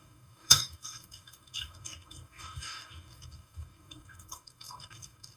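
A metal spoon stirring a wet chicken masala mixture in a glass bowl: one sharp clink about half a second in, then faint scattered wet squishes and small clicks.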